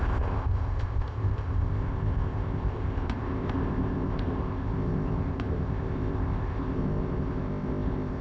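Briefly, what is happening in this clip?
City street traffic: a steady low rumble with engine hum, swelling a few times as vehicles pass.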